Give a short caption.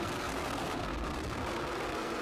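1:10 scale RC buggy's motor running loud and close to the onboard camera. Its pitch rises and falls with the throttle as it drives, over a steady rush of noise.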